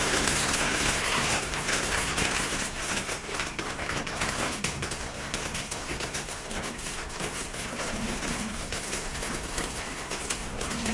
Port Carlisle, Cumbria, UK - Hailstorm
Hail falling on plastic roof. ST350 mic, binaural decode
United Kingdom, European Union, 26 April 2013, 15:20